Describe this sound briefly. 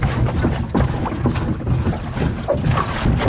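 Wind rumbling on the microphone, with knocks and rustles of gear being handled and shifted in a canoe as a pack is unloaded.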